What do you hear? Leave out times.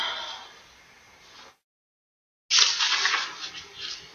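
Paper rustling and sliding as a printed photo sheet is moved about and handled on a journal page, in two short spells with a few light ticks.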